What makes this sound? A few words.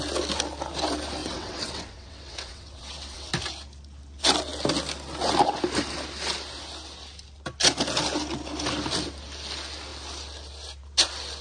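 shovel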